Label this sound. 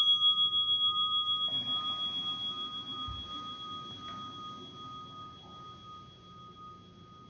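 bell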